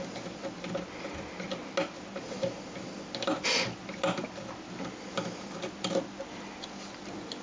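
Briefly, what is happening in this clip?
Screwdriver and small metal extruder parts clicking and clinking by hand, as sharp irregular ticks, some in quick clusters, while the 3D printer extruder is unscrewed and taken apart.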